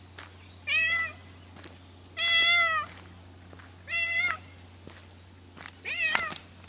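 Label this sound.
cat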